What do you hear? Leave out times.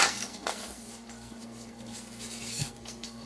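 Handling noise from a phone being moved about: a few short knocks and rubbing scrapes over a steady low hum.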